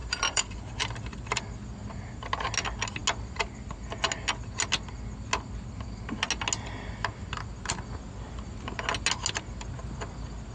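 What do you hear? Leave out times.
Hand wrench tightening the mounting bolts of a power take-off on a truck transmission: short runs of sharp metallic clicks and clinks, coming in bursts several times with pauses between.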